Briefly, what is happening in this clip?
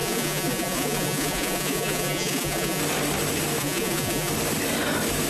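Steady room noise of a large hall picked up by the microphone: a constant electrical-sounding hum with an even hiss over it and no clear events.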